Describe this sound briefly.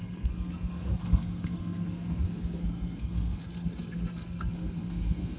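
Airliner cabin noise: a steady low rumble of engines and airflow with a steady hum. Light clicks and rattles come and go.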